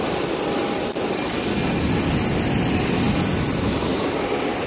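Jet aircraft turbine noise on the apron: a steady high-pitched whine over a loud, broad rumble.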